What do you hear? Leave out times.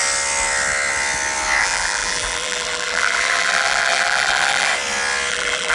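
Wahl Stable Pro electric hair clippers buzzing steadily as they shave a deer hide, cutting the hair deeper to reach a lighter shade.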